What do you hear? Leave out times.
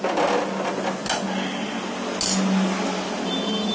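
Parts of a Canon iR6000 photocopier's paper-feed area being handled and fitted back by hand.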